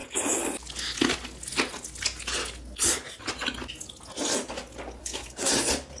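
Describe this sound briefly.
Close-miked eating sounds.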